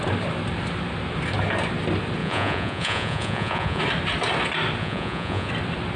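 Irregular metallic clanks and clicks of an electric stove's sheet-metal top panel, with its switches and wiring attached, being lifted and knocked against the stove's metal body, the loudest knock about two and a half seconds in.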